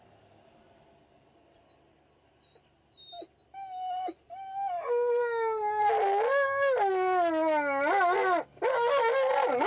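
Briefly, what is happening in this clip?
A dog howling. Faint whines come first.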